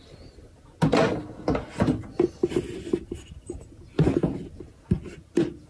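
A ceramic mug scooping flour out of a plastic storage bin as the bin's lid is handled: a string of irregular light knocks, taps and scrapes. The sharpest knock comes near the end.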